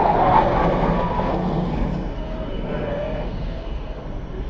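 Electric motors and geared drivetrains of radio-controlled scale crawler trucks whining as they climb a sand slope, the pitch wavering up and down with the throttle.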